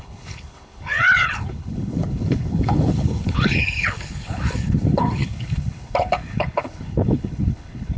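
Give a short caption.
Gusty wind buffeting the microphone, with scattered clicks and knocks.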